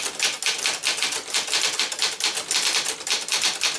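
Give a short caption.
Fast, continuous typing on a 1978 Sears Achiever (Brother JP-7) manual portable typewriter: a rapid run of keystroke clacks.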